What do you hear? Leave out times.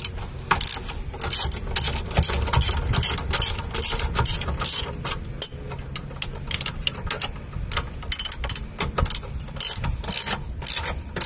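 Hand ratchet wrench clicking as it runs a lug nut onto a wheel stud, tightening a temporary wheel in place.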